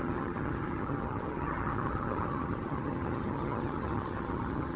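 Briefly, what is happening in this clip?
Steady background roar of distant traffic.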